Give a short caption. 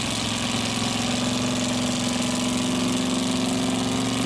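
Lifted mud truck on tractor tires with its engine held at high revs as it churns through deep mud.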